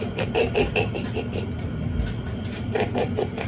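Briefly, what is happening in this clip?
Mouth-suction nasal aspirator drawing mucus from a toddler's nostril.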